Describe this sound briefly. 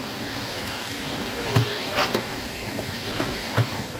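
Upright vacuum cleaner running steadily as its wand attachment sucks loose debris from the floors of a wooden dollhouse, with a few light knocks as the tool bumps the dollhouse.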